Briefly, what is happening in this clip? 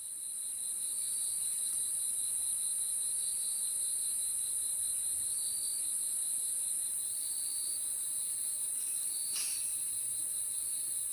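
Evening insect chorus.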